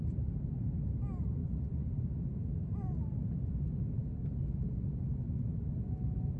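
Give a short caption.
Steady low rumble of engine and airflow noise inside an Airbus airliner's cabin in flight.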